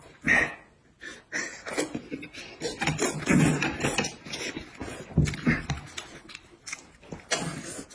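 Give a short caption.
Two people slurping and chewing noodles from bowls of soup, in quick, irregular wet slurps and mouth noises.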